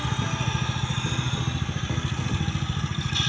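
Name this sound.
truck engine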